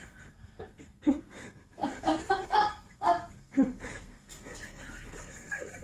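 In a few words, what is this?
laughter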